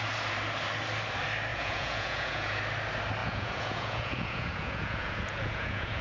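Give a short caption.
A FedEx Feeder ATR 42's twin turboprop engines and propellers as it rolls along the runway.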